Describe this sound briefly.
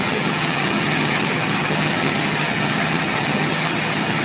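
Single-engine light aircraft's piston engine and propeller droning steadily, heard inside the cabin.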